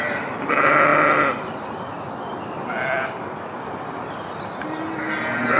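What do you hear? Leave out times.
A flock of sheep bleating, many separate wavering calls of different pitches over a steady background.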